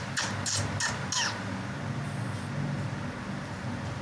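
A bird's short squawks, five in quick succession in the first second and a half, some falling in pitch, followed by a faint steady low hum.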